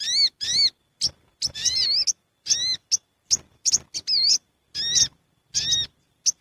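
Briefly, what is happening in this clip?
Olive-backed sunbirds (sogok ontong) calling noisily as a gathered group: rapid runs of sharp, high chirps with brief gaps.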